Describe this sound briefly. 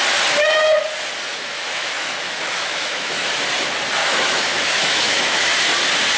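Steam train heard from a carriage window as it runs through smoke and steam behind Bulleid Pacific 34092 City of Wells: a loud, steady rushing hiss of steam and running gear.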